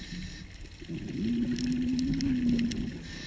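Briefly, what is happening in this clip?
Underwater scuba breathing through a regulator.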